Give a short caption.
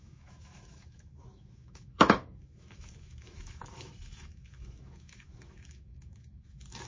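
Irregular kitchen handling noises: sharp taps, knocks and rustles of ingredients and utensils being handled, with two louder knocks early on and a quicker run of small clicks later.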